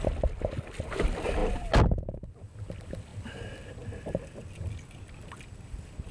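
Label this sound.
fish splashing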